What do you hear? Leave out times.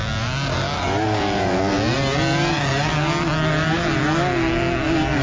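Suzuki AX115's small single-cylinder four-stroke engine racing on a dirt track. The revs climb and drop again and again as the throttle opens and closes and the gears change, over a steady rush of wind and dirt noise.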